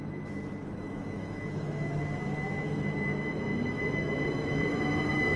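Class 387 electric multiple unit pulling away from the platform. The traction whine rises in pitch as it gathers speed, over a steady high tone and rail noise, growing louder.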